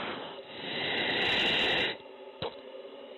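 Fighter-jet cockpit audio recording: two swells of rushing hiss that stop suddenly about two seconds in, leaving a quieter steady hum and a single click.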